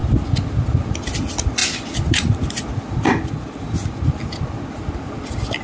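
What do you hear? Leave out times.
Handling noise as a cylindrical packaging tube is opened: scattered, irregular clicks, taps and scrapes of fingers on the tube and its packing insert.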